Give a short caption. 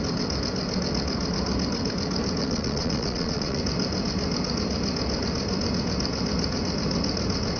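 Small electric motor and plastic gears of a USB humping-dog toy running continuously, a steady whirring buzz with a light rattle.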